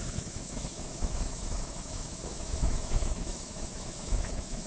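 Cooked mutton chukka pieces sizzling in oil on a hot flat iron griddle while a steel spatula stirs them: a steady hiss.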